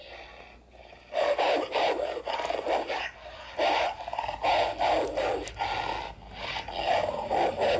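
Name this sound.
growling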